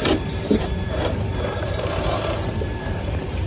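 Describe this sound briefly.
An MST RC scale crawler's small electric motor whines faintly as it crawls over wet rock. Its tyres and chassis knock and scrape on the stone.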